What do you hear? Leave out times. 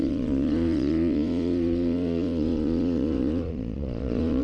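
Motocross dirt bike engine, heard from the rider's helmet, revving up and easing off over and over as it is ridden hard around a dirt track.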